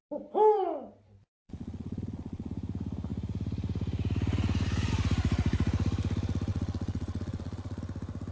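A brief pitched sound falling in pitch about half a second in. Then a single-cylinder Honda CB250F motorcycle engine runs at low speed, growing louder as the bike comes up, passing close and then easing off as it rides away over gravel.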